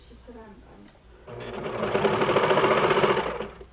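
Baby Lock Celebrate serger stitching a knit waistband seam in one short run: it speeds up about one and a half seconds in, runs briefly at full speed, and stops just before the end.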